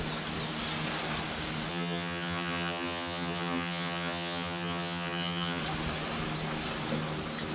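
A 150-hp outboard motor idling, a steady low hum.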